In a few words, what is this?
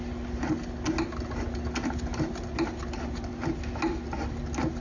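sewing machine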